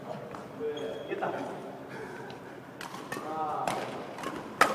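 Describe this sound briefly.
Badminton rackets striking shuttlecocks in a feeding drill.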